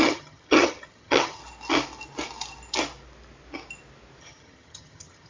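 Dry toasted whole-grain O's cereal crunched in the mouth while chewing, about two quiet crunches a second for three seconds. It then trails off to a few faint clicks.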